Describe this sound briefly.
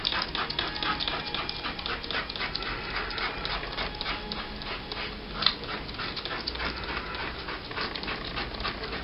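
Hand rubbing over the surface of watercolour paper in quick, repeated scratchy strokes.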